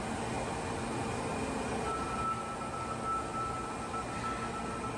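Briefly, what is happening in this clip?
Osaka Metro 21 series subway train standing at an underground platform, its onboard equipment giving a steady hum.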